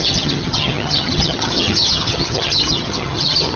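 Footsteps while walking outdoors, with birds chirping over and over in the background in short falling notes about twice a second.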